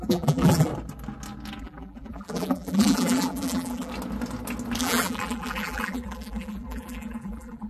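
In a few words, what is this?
oil pouring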